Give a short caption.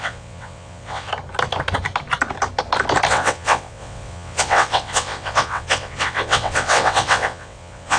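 Typing on a computer keyboard: runs of rapid keystrokes broken by brief pauses.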